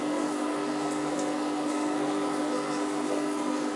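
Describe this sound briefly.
Aquarium filter and pump running.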